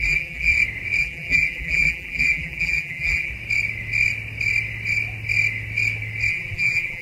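A cricket chirping in a steady, even rhythm, about two to three chirps a second on one high pitch, over a faint low hum.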